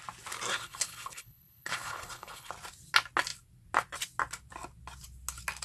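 Craft papers and paper pieces being handled and shuffled: rustling and crinkling broken by a string of sharp taps and clicks, with a short pause about one and a half seconds in.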